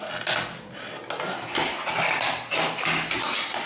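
Cosmetic product packaging being handled and opened: a run of clicks, knocks and rustles.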